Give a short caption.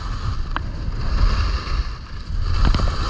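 Skis scraping and carving over packed snow.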